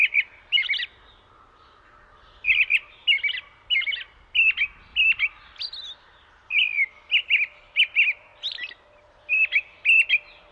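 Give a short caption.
Robin calling: short chirps and quick chattering runs of ticks, repeated in bursts with brief pauses between them.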